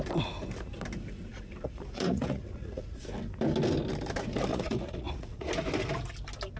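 Water poured and sloshed from a plastic container onto the boat, in several separate splashing bursts.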